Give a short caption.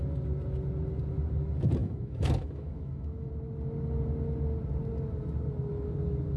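Car driving slowly through a town street, heard from inside: a steady low engine and road rumble, with slow rising and falling tones above it.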